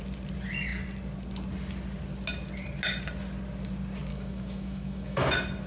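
Egg mixture frying in a buttered nonstick pan, with a faint sizzle over a steady low hum. A sharp clink comes about three seconds in, and a louder knock of kitchenware near the end.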